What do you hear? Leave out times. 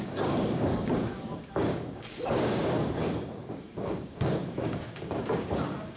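Wrestlers' bodies hitting a wrestling ring's mat, heard as repeated thuds and slams among shouting voices.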